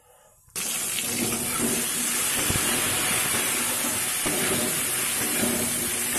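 Indian jujubes (kul) dropped into hot mustard oil in a steel kadai, sizzling steadily; the sizzle starts suddenly about half a second in.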